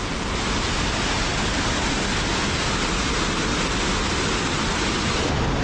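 A tall waterfall in full flow, heard close up: a steady, even rush of falling water, growing slightly louder near the end.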